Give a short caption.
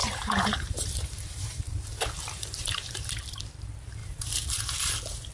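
Hands digging and squelching in wet paddy-field mud, with scattered sharp wet clicks and smacks.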